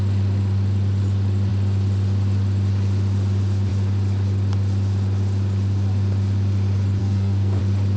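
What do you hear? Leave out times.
Backhoe excavator's diesel engine running with a loud, steady low hum that does not change, heard from inside the operator's cab.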